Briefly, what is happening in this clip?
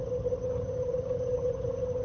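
The 80mm electric ducted fan of an FMS Futura RC jet, heard close up from an onboard camera, spooling up with a rising whine for the takeoff run.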